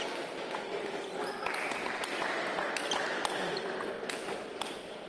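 Table tennis rally: the ball clicks sharply off the bats and bounces on the table about every half second, over a steady murmur of hall noise.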